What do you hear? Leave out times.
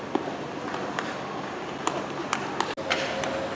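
Open ballpark ambience during fielding practice: steady background noise with scattered sharp pops of baseballs smacking into leather gloves.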